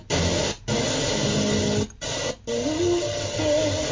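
FM radio tuner being stepped down the band, giving hiss and static with faint snatches of distant stations' audio. The sound cuts out briefly four times as the tuner changes frequency.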